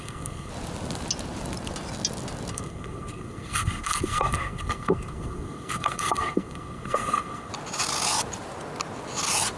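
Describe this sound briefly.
A vegetable peeler scraping strips of skin off a green apple in short, irregular strokes.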